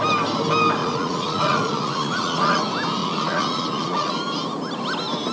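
A field recording of many birds calling at once, short rising-and-falling calls overlapping in a dense chorus, with goose-like honking among them. Sustained low tones underneath stop about one and a half seconds in.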